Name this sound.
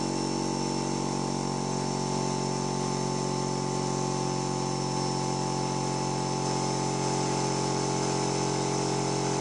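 air compressor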